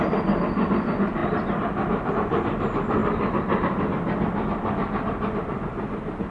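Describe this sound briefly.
Three USATC S160 2-8-0 steam locomotives working a train together, heard from afar. Their exhaust beats blur into a continuous chuffing along with the rumble of the train. Birds chirp faintly over it.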